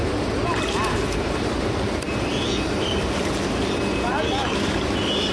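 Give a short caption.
Small engine-driven water pump running steadily with a constant hum, pumping water out of a puddle.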